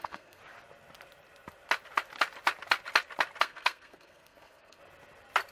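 Sharp clicks and taps from handling a fishing rod and its spinning reel: a quick run of about nine, roughly four a second, then two more near the end.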